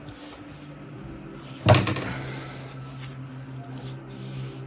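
Hands handling a smartphone retail box: soft rustling and one sharp knock with a brief ring about two seconds in.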